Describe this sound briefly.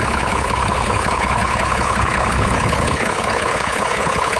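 1989 Dodge Ram's 12-valve Cummins 5.9-litre inline-six turbo diesel idling steadily with the hood open, heard up close over the engine bay.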